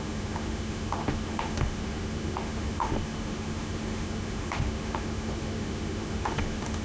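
Scattered light clicks of a computer mouse and keys, about fifteen at uneven intervals, over a faint steady electrical hum.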